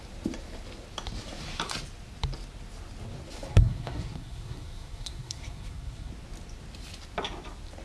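Small clicks and scrapes of a flat screwdriver prying at a plastic wiring-harness connector to work it apart, with one sharp knock about four seconds in.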